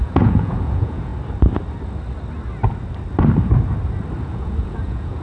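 Aerial fireworks shells booming, about six irregularly spaced bangs, each trailing off in a low rolling echo.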